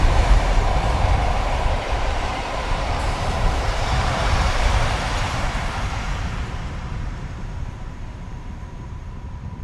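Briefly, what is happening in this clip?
DSB class MZ diesel-electric locomotive and its train of heritage passenger carriages running past, the wheels rolling on the rails. The sound is loudest as the carriages go by.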